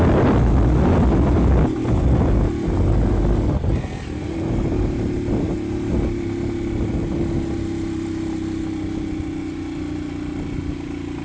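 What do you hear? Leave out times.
Motorcycle engine running under way, heard from on the bike.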